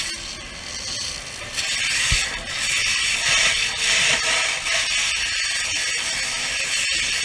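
Water from a fire hose spraying onto burning debris: a rushing hiss that swells and fades, with scattered crackles and clicks.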